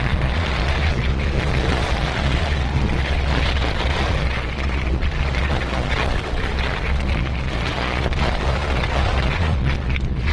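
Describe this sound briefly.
Heavy wind rumble on an action camera's microphone while skiing at speed, under the hiss and scrape of Atomic Redster G9 skis carving on packed, groomed snow.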